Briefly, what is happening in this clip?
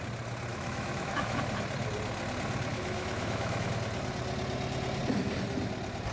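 Diesel engine of a Mercedes-Benz LO 814 minibus idling steadily.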